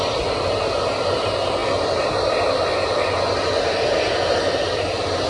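Hand-held hair dryer blowing steadily, an even rush of air with no change in pitch.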